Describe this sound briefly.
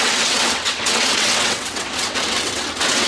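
Clear plastic wrap crinkling and rustling in uneven bursts as it is pulled off a foam model airliner's fuselage.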